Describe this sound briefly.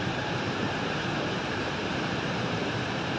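Muddy floodwater rushing down a street as a fast torrent, a steady rushing noise of flood water with no let-up.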